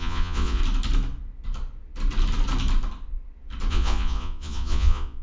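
Typing on a computer keyboard: rapid runs of keystroke clicks in several bursts with brief pauses between them.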